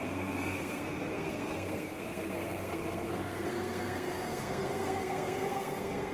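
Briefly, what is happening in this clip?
Yamanote Line electric commuter train accelerating away.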